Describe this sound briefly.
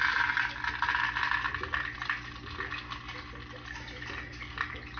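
Scented aroma beads poured and shaken out of a silicone mold into a cup.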